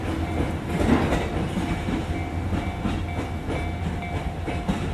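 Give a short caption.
E257-series electric limited express train pulling out and running away along the line, wheels clattering over the rail joints.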